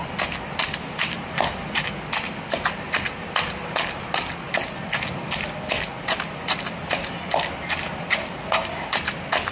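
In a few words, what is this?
mortar and pestle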